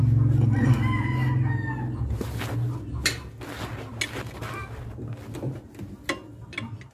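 A rooster crowing once, about half a second in, over a steady low engine hum that fades out around six and a half seconds in. Several sharp metallic clicks and knocks of hand tools follow.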